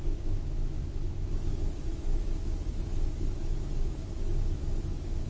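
Steady low background rumble of room tone, with no speech.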